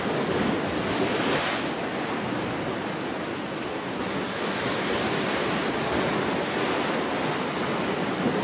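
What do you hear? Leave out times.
Sea waves surging and breaking against a rocky shore ledge, a steady wash of surf that swells and eases.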